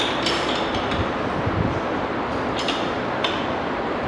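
A few light clicks and clinks from hands taking hold of the metal collar of a permeameter mould, over a steady background hiss.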